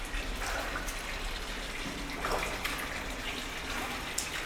Nivelles, Belgium - Walking in the sewers
Walking in the Nivelles sewers. Its very very dirty and theres rats everywhere. Im worried about this, it could be dangerous. Thats why Im walking slowly.